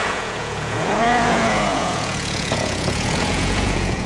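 A small Suzuki Samurai off-roader's engine idling steadily just after starting. There is a brief rising and falling tone about a second in.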